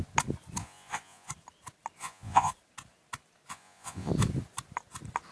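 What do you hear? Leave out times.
Stone pestle pounding in a stone mortar, crushing small onions: an irregular run of sharp knocks and clicks.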